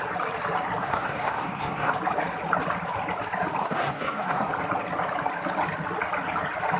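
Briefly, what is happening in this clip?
Shallow mountain stream running over boulders, a small cascade splashing and trickling steadily into a rocky pool, with a few brief louder splashes.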